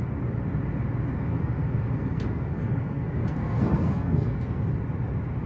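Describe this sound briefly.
Cabin noise of the Resort Asunaro HB-E300 series hybrid railcar running at speed: a steady rumble of wheels on track.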